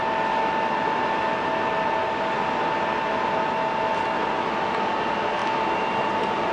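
Steady ventilation hum with two constant high tones, heard from inside a car.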